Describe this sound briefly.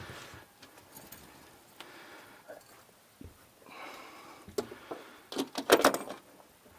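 Fishing gear being handled in a small boat.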